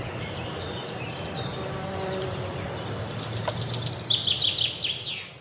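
Forest ambience with a faint steady hiss. A little past halfway, a songbird sings a fast trill of short notes that step down in pitch, ending in a falling flourish, about two seconds long.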